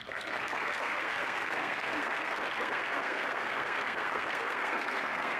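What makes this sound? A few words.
applause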